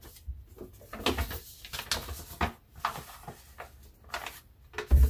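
A sheet of paper being folded in half by hand, its crease pressed flat against a countertop: irregular soft rustles and small crinkles, with a low thump near the end.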